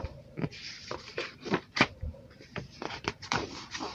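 Pages of a thin paperback picture book being flipped by hand: a run of quick, faint paper rustles and flicks, with one sharper crisp flick about two seconds in.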